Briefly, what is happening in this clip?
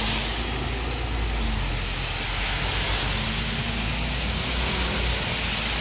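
Heavy rain falling steadily on a road, with cars and a city bus driving past through the water, their tyres hissing on the wet surface.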